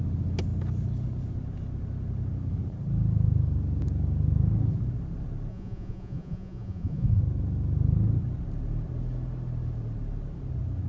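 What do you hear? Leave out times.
BMW 3 Series engine heard from the cabin with a low grumbling rumble that swells and fades several times: the strange noise it makes when pulling away from a standstill in first gear, coinciding with clutch engagement, though the owner doesn't believe it is the clutch. It began after the timing chain skipped a few teeth and was repaired.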